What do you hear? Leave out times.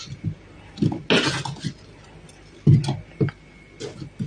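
Kitchen knife cutting an apple into small pieces on a wooden board.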